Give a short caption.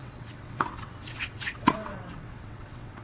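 Tennis balls being hit back and forth on a hard court: sharp pops of racket strings on the ball and ball bounces, irregularly spaced, some loud and others fainter.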